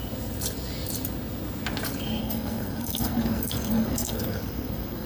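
Close-up eating sounds: wet chewing and squishing of rice and curry eaten by hand, as scattered soft wet clicks, the loudest about two and a half seconds in.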